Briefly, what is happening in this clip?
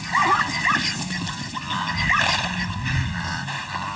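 Plains zebras calling: a rapid run of short, yelping, dog-like barks.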